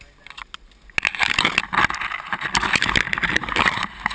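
Leafy branches brushing, scraping and snapping against a canoe as it is worked through bankside brush. A dense crackle of rustles and sharp clicks starts about a second in and dies away near the end.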